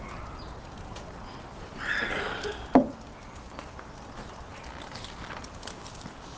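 A heavy glass beer mug is put down on a table with a single sharp knock about two and a half seconds in, just after a short breathy sound at the end of a drink. Faint small clicks follow while eating.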